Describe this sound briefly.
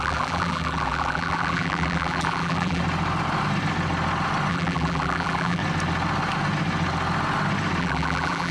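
Detroit Diesel 6-71 two-stroke diesel engine idling steadily as it warms up after a restart.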